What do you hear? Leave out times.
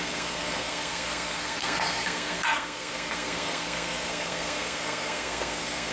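Scattered soft handling noises as chunks of clay are pulled off a sculpture's armature, over a steady low room hum.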